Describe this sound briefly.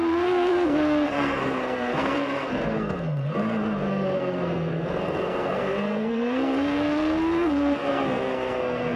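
Suzuki Hayabusa inline-four motorcycle engine in a Fiat X1/9-based race car, heard from inside the cockpit at racing pace. The revs climb and fall again and again through the corners.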